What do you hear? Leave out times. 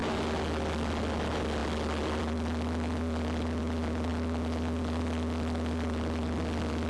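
Single-engine piston airplane's engine and propeller droning steadily, heard from inside the cockpit.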